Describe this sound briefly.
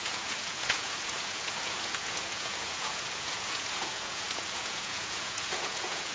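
Steady rain falling, a dense even hiss with individual drops ticking through it.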